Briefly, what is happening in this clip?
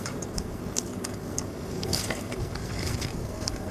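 Dry bay leaves crackling and rustling as they are handled and laid over a fish on aluminium foil: scattered light clicks and crinkles.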